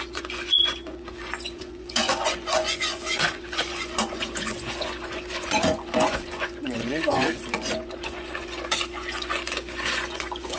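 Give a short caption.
Stainless steel surgical instruments clinking and scraping against one another and the steel sink as they are scrubbed with a brush in shallow water, with sharp metallic knocks here and there. A steady low hum runs underneath.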